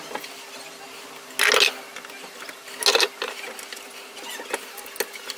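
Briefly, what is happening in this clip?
Small metal parts and hand tools being handled while an electric planer is taken apart: faint scattered clicks.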